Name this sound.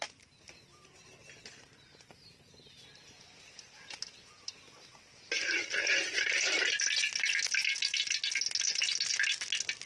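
frying garlic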